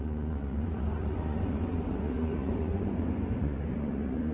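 Diesel-electric multiple unit (DEMU) passenger train running past a platform: a steady, loud rumble of the coaches with an even drone.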